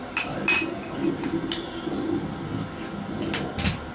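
Aluminium poles of a folding camp chair clicking and clinking against each other and into the frame's hubs as it is handled: a handful of sharp clicks, the loudest about half a second in, and two more close together near three and a half seconds in.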